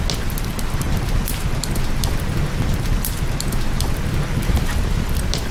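Wood fire crackling in a fireplace, with about half a dozen sharp pops at irregular moments, over steady rain and a low, continuous rumble.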